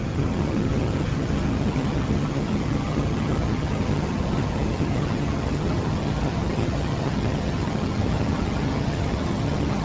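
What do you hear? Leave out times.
Gunlock Falls: overflow from Gunlock Reservoir pouring over sandstone ledges in a loud, steady rush of white water.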